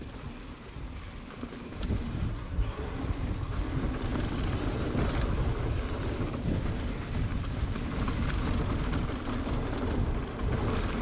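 Wind rushing over the microphone of a mountain bike descending a dry dirt trail, with the tyres rolling over the dirt. The rush grows louder about one and a half seconds in as the bike picks up speed.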